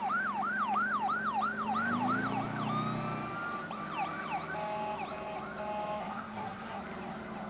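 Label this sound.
siren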